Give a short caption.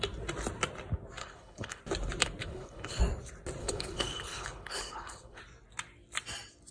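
Handling noise on a 12 V lead-acid battery top: sharp plastic clicks and rustling as gloved hands fit the cell caps back into the filler holes and move the carry strap.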